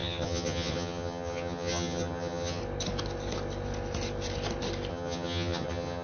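Hands unpacking a GoPro waterproof housing case: scattered light rustles and small plastic clicks over a steady faint hum.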